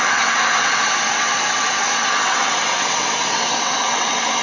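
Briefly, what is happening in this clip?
Electric heat gun running steadily, blowing hot air across wet resin: an even rush of air with a steady hum from its fan motor.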